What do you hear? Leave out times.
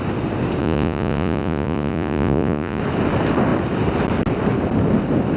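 Wind rushing steadily over a helmet-mounted action camera's microphone while skiing downhill at speed, mixed with the hiss and scrape of skis on packed snow.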